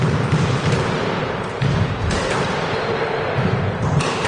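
Squash ball knocks on the court: single sharp hits about a second apart, then a quick cluster of hits a little after four seconds as a rally gets going.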